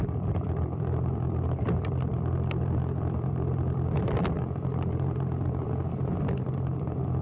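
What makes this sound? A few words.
vehicle engine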